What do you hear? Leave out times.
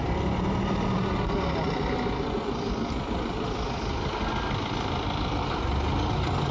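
4-ton diesel forklift engine running steadily.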